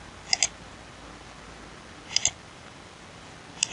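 Computer mouse button clicked three times, each a quick pair of clicks (press and release), about half a second in, past the middle and near the end, faint over a quiet background.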